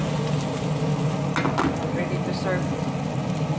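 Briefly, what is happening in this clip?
Shell-on shrimps frying in butter in a frying pan, sizzling steadily.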